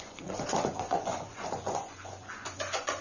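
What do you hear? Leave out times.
Corgi puppies playing on a hard floor: claws clicking and scrabbling.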